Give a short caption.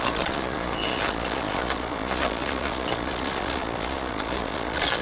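Car driving up a mountain road: a steady low rumble of engine and road noise.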